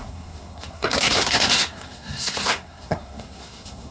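Tarot deck being shuffled by hand: a sharp click at the start, a rapid riffle of cards lasting most of a second about a second in, a shorter rush of cards after it, and another single click a little past three seconds.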